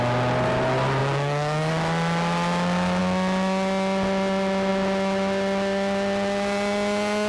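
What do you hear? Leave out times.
Star Mazda race car's Mazda rotary engine, heard onboard at full throttle.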